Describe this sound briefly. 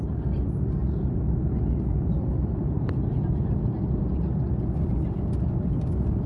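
Jet airliner cabin noise in cruise flight: a steady low drone of the turbofan engines and airflow heard from inside the cabin.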